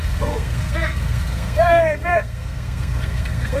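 Motorcycle engine idling, a loud steady low rumble, with a man's voice speaking in short bursts over it.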